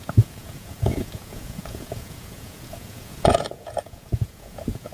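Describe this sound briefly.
Underwater, scattered sharp clicks and knocks over a faint hiss.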